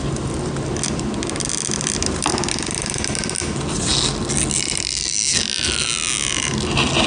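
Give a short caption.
Small tools on an opened smartphone: scattered light clicks and taps.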